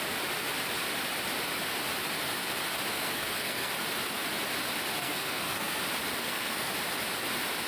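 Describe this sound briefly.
Steady rush of river water pouring over a sloping weir in a broad sheet and churning at its foot, a loud, even roar of falling water with no breaks.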